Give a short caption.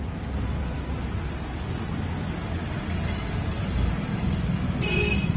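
Steady low rumble of road traffic.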